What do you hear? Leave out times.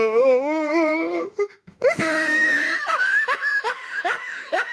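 A person laughing hard: a wavering laugh.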